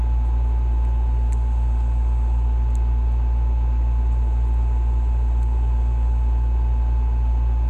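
A loud, steady low hum with a faint steady high whine over it, and a few faint clicks about one, two and a half and five seconds in.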